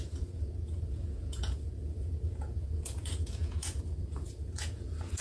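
Light clicks and taps of a frosted plastic cash envelope being worked onto the metal rings of a ring binder, with faint rustling of the plastic sheet. The envelope's punched holes sit slightly off from the rings, so it takes some fiddling to thread on.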